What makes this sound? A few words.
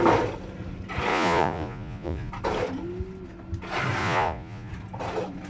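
wood scraping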